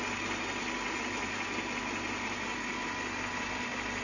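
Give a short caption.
Electric motor of a woodworking drill running steadily, a constant hum with a faint higher whine.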